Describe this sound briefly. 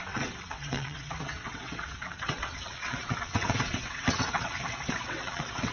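Popcorn popping: many quick, irregular pops over a steady hiss.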